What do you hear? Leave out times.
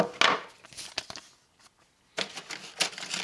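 Paper and plastic packaging of a Bandai HG 1/144 GM model kit being handled: the instruction manual, box and plastic-bagged parts runners rustling and crinkling in several bursts, with short pauses between them.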